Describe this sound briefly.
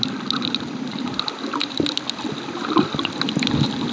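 Underwater sound picked up by a camera held below the surface: water sloshing and gurgling around it in uneven swells, with many scattered sharp clicks and crackles.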